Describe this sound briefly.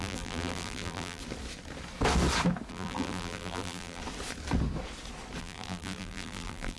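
Hands squeezing and crushing blocks of reformed gym chalk in a bowl of loose chalk powder, giving a dense, irregular, crunchy crumbling with a few louder crunches along the way.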